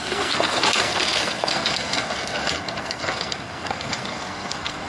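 Kangaroo battery-powered golf caddie's electric motor drive running as the caddie rolls away by itself over grass and dry leaves, with a scatter of clicks. It is loudest about a second in and grows fainter as the caddie moves away.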